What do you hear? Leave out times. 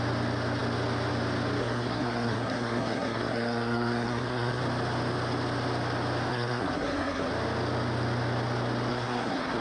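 Wood-Mizer LT15 bandsaw mill's gas engine running steadily as the saw head travels along a pine log.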